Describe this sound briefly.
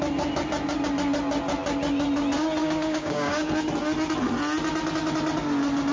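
Turbocharged Toyota JZ straight-six engine held at high revs on launch control. The note holds at one high pitch, dips to a lower pitch and comes back up again and again, with a rapid crackle through much of it.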